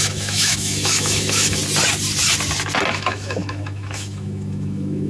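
Handling noise from a fishing pole being lifted and taken apart: a run of short rubbing and scraping sounds, the loudest about two and a half seconds in, then it goes quiet, over a steady low hum.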